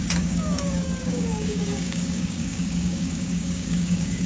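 Diced steak sizzling on a flat-top griddle, with a few sharp clicks of metal tongs and spatula against the steel early on, over a steady low hum.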